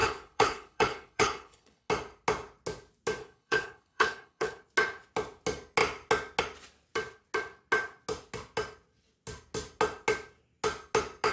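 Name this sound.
hammer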